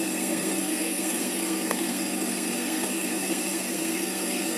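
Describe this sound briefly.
Steady room noise.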